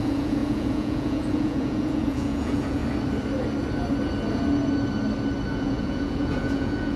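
Eastern Railway electric multiple-unit (EMU) local train rolling slowly past along the platform: a continuous rumble of coaches and wheels on the track, with a constant humming tone over it.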